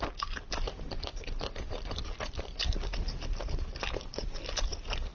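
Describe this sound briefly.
Close-miked chewing and biting of braised octopus: wet smacks and crunchy clicks throughout.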